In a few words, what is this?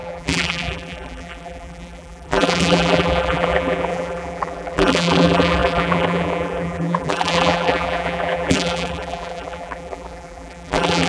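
fireworks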